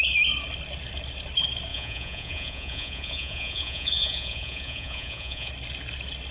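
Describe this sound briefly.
Birds chirping in short runs of quick, high notes, several times over.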